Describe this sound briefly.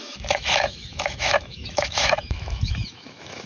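A knife cutting onions on a wooden chopping board in sharp, irregular taps, with hens clucking in the background.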